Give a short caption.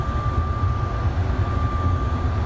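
Airport people-mover train running, a steady low rumble with a steady high-pitched whine.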